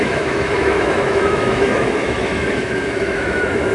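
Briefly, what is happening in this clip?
Adelaide Metro electric multiple unit passing close by at speed, its wheels and running gear rumbling steadily with a constant hum.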